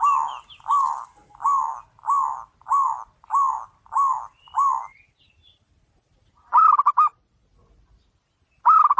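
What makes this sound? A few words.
zebra dove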